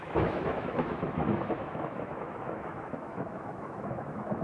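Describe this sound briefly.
Thunderstorm.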